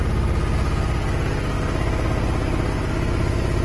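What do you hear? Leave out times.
Yamaha Vity 125 scooter's air-cooled, fuel-injected 125cc four-stroke single: a few faint clicks as it is switched on.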